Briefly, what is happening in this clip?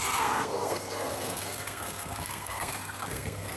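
Shark PowerDetect Pet vacuum cleaner running with its crevice tool on a carpeted stair, the suction rushing and changing in pitch as the nozzle moves, with brief rattles of grit and debris being sucked up.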